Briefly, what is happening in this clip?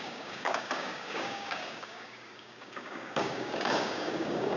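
Skateboard on a concrete skatepark floor and ledge: wheels rolling, broken by about five sharp clacks of tail pops, landings and the board striking the ledge.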